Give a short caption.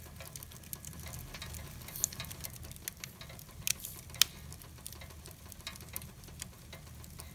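Wood logs burning in a fireplace: irregular crackles and sharp pops, with a few much louder snaps scattered through, over a steady low rumble.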